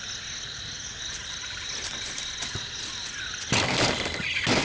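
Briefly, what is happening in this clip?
Night insects, crickets, chirring steadily.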